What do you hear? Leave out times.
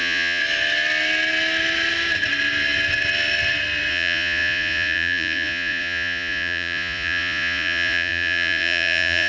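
Radical SR3 1500 race car's motorcycle-based four-cylinder engine at high revs from the cockpit.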